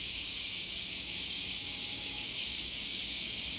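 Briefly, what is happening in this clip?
A steady, even, high-pitched hiss with no breaks or changes in level.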